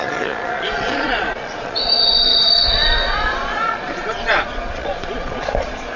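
A referee's whistle blown once for just under a second, signalling the restart of play. Shouting voices from players and onlookers follow, and a sharp thump comes near the end.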